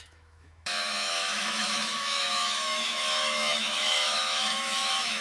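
A large angle grinder with an abrasive cut-off disc cutting through the steel casing of an old safe: a steady, loud whine and grinding that starts abruptly about half a second in and runs on without a break.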